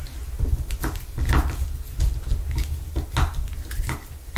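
Scattered light clicks and scrapes of a small screwdriver working at the screws on the plastic motor end of a cordless drill, over a low rumble of parts being handled.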